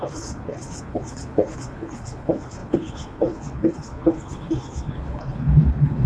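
Felt-tip marker writing on a whiteboard: a faint run of about a dozen short, scratchy strokes, roughly two a second, as a long row of zeros is written out.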